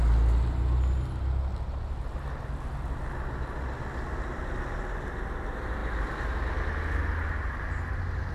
Storgaten/Östra Kyrkogatan, Umeå. Winter tyres.
Winter tyres. At first kidding then the spikes sticking to the road as cars pass by.
Umeå, Sweden, 10 February